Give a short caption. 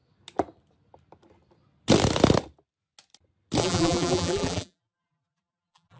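Power impact wrench driving a socket on an extension bar against a nut on an old lathe's cast-iron cross-slide, in three short bursts.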